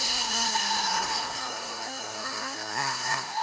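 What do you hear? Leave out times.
Nitro RC buggy's small glow engine running at high revs, heard close up from on board the car.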